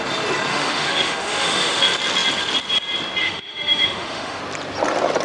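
A vehicle passing on the road close by: a steady rush of road noise with a high thin squeal in the middle of it that lasts about three seconds.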